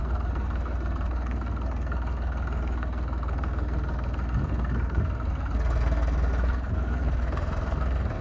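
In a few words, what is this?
tractor engine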